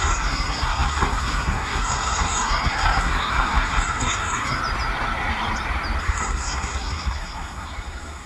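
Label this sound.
steam locomotive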